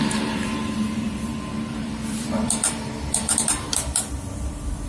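Clicking at a computer: about eight sharp plastic clicks in quick succession, starting about halfway through, over a faint steady hum. The clicks are presses on a frozen randomizer page that won't respond.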